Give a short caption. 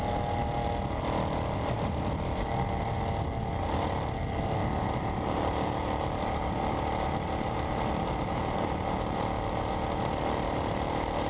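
A car engine running with steady road noise while driving. The engine pitch drops and climbs again a few times, as with gear changes or easing off and speeding up.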